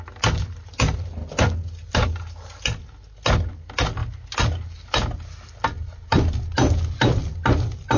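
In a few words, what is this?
hammering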